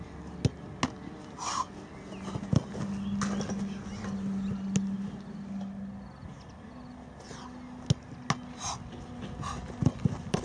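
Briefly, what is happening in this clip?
Sharp thuds of a football being kicked and stopped, about eight in all, coming in pairs and small clusters.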